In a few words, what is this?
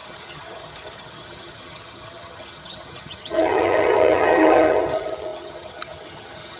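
train horn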